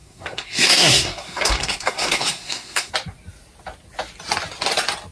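Plastic Mega Construx blind-bag figure packaging rustling and crinkling in irregular bursts, with a louder rasp about half a second in.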